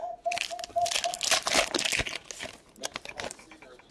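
Wrapper of a trading-card pack being torn open and crinkled as the cards are pulled out. There is a run of crackling that is loudest about one and a half seconds in, then a few light clicks.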